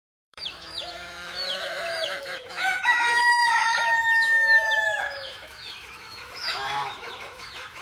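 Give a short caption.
Farmyard chickens: hens clucking over and over.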